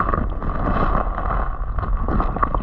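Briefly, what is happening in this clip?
Creek current heard through a submerged camera: a steady, muffled rush and gurgle of flowing water, with a few faint clicks and knocks.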